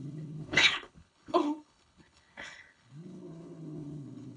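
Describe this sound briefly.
Two house cats fighting: two long, low, drawn-out yowls, broken by short sharp hisses.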